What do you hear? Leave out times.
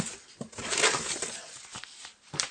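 Crumpled brown kraft packing paper crinkling and rustling as it is pulled from a cardboard box, in several bursts with a few sharp knocks.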